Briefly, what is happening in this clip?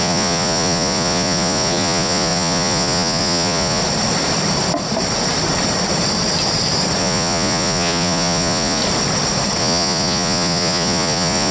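Steady chorus of jungle insects, pulsing slightly, with a handful of sharp knocks scattered through it as sago palm frond stalks are laid down against the log bearers.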